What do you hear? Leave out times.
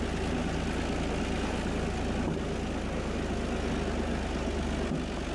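UTB 445 tractor's diesel engine running steadily at an even speed, with a few brief clicks scattered through.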